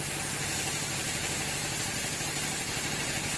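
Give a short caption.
Sawmill band saw running steadily with a continuous machine drone, its blade sawing lengthwise through teak timber.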